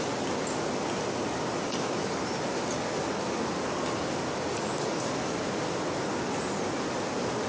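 A steady, even hiss of background noise, with a few faint clicks about one and a half, two and a half and four and a half seconds in.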